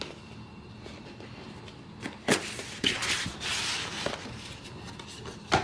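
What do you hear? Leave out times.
Hands handling a cardboard blind-box set case: a few sharp taps and clicks.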